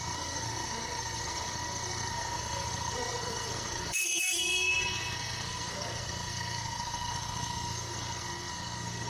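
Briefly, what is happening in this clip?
Cruiser motorcycle engine idling steadily after a cold start.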